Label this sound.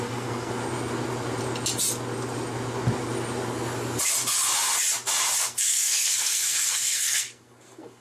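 air blow gun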